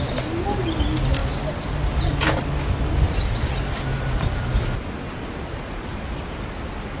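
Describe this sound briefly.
Songbirds chirping over outdoor ambience.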